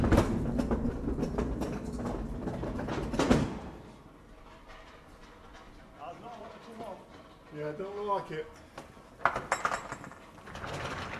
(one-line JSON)
{"title": "Scarborough, UK - taking the delivery in ...", "date": "2013-11-07 06:00:00", "description": "Taking the delivery in ... recorded with open lavalier mics on mini tripod ...", "latitude": "54.28", "longitude": "-0.40", "altitude": "46", "timezone": "Europe/London"}